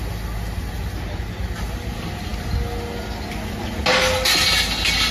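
Excavator's diesel engine running steadily in the background, with a sudden loud clatter about four seconds in, lasting about a second, as debris is moved.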